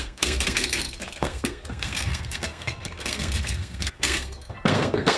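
Clicks, knocks and clatter of a chrome swivel stool's metal and plastic parts being handled and fitted together, with a louder rattle near the end.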